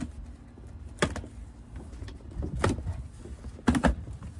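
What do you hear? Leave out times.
A long cardboard shipping box being opened by hand: its flaps are pulled up and folded back with irregular scraping, crackling and tearing of cardboard.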